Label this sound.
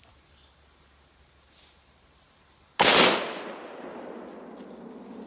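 rifle shot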